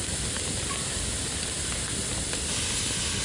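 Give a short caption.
Wood campfire burning under a bamboo tube of porridge: a steady hiss and sizzle as the contents boil and foam at the tube's mouth, with a few sharp crackles from the fire.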